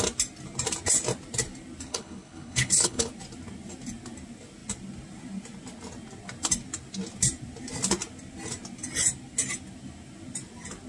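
Gloved hands screwing a lid down onto a glass mason jar: irregular light clicks, taps and scrapes of the lid on the glass, with the sharpest ones about one and two and a half seconds in.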